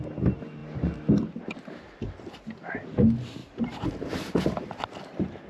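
Irregular knocks and thumps on a small fishing boat, the loudest about three seconds in, with a steady low hum that stops about a second in.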